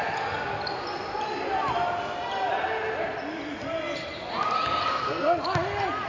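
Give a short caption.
Live gym sound of a basketball scrimmage: a ball dribbling on the hardwood court, sneakers squeaking, and players calling out, with the echo of a large gym.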